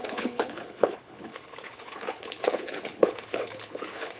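Snack wrappers and packaging crinkling and rustling in irregular crackles as hands rummage in a snack box.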